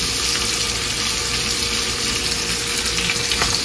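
Pounded chicken breasts frying in butter and a little oil in a non-stick skillet, searing on their second side after the flip: a steady sizzle with a few faint crackles.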